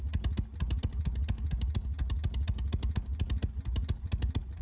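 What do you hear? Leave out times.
Harley-Davidson Shovelhead 45-degree V-twin running steadily at a constant engine speed, its exhaust a continuous, deep, rapid pulsing.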